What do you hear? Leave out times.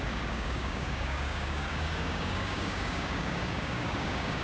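Steady road traffic.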